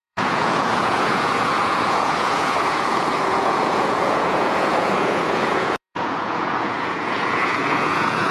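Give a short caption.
Heavy lorries driving past on a motorway: steady engine and tyre noise from passing traffic.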